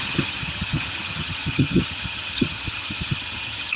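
Soft, irregular low knocks over faint hiss, with a sharp click near the end: a computer mouse being moved and clicked on a desk to open an email.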